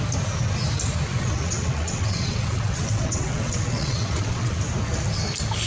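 Short, high-pitched animal chirps repeating every second or so over a steady low rumble, with a brief hiss near the end.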